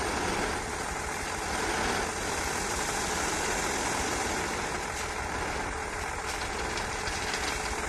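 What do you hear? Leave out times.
Tata SE1613 tipper truck's diesel engine running steadily while the raised bed tips out its load of crushed stone, with the gravel sliding and rushing out of the body.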